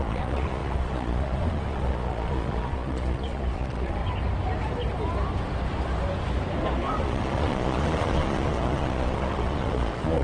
Liuqiu Township, Pingtung County - In front of the temple
In the square in front of the temple, Tourist, Sound of waves and tides
Zoom H2n MS +XY
Pingtung County, Taiwan, 1 November 2014